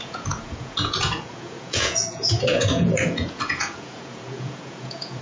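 Computer keyboard typing: a quiet string of key clicks, thickest from about two to three and a half seconds in.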